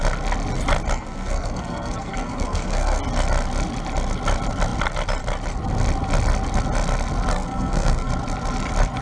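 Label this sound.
wind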